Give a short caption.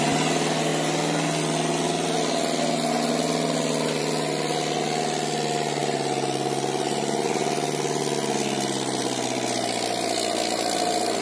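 Sonalika 750 tractor's diesel engine running hard under heavy load, dragging a sack-weighted disc harrow through deep sand with its front wheels lifting.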